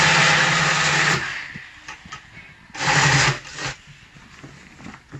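Industrial sewing machine stitching in two runs: one of about a second and a half just after the start, then a shorter run of about half a second midway, with light handling clicks between and after.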